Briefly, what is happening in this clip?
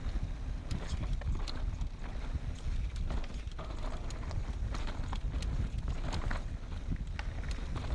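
Mountain bike descending a loose, stony trail at speed: heavy wind buffeting on the microphone, with tyres crunching over gravel and frequent sharp clicks and rattles of stones and bike parts.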